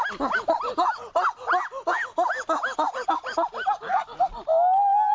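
Domestic goose honking: a rapid run of short honks, about three a second, then one long drawn-out honk starting about a second before the end.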